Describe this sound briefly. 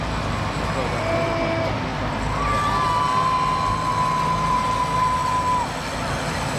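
Heavy trucks rolling slowly past with a steady diesel engine rumble.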